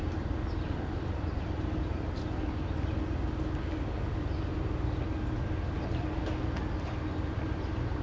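Steady hum of a standing Amtrak passenger train: a low rumble with one steady mid-pitched tone, and a few faint ticks over it.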